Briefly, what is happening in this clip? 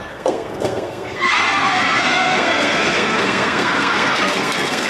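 Soft tennis rally: the rubber ball is struck by rackets and bounces on the floor in a string of sharp hits.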